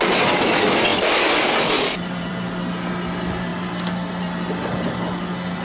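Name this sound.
vehicle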